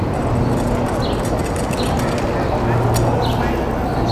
Berlin: Vermessungspunkt Friedel- / Pflügerstraße - Klangvermessung Kreuzkölln ::: 26.05.2011 ::: 19:11
Berlin, Germany, May 2011